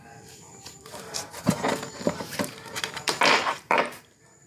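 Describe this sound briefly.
Playing cards slapped and laid down on a wooden table: a series of sharp knocks and slaps.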